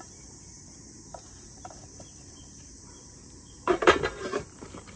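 Kimchi being tipped from a stainless steel bowl into a plastic storage container: light taps and scrapes, then a louder burst of clatter and rustling about three and a half seconds in. A steady high insect chirring runs underneath.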